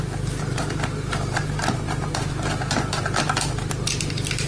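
Light, irregular clicks and taps of a screwdriver and small metal parts being handled while the projector is taken apart, over a steady low hum.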